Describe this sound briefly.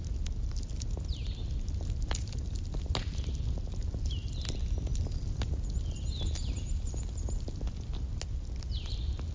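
Wood fire burning with sharp crackles and pops over a low steady rumble.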